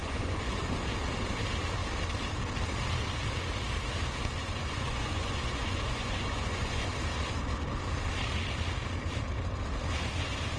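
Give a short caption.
Steady, loud rush of freefall wind blasting over a camera's microphone during a skydive.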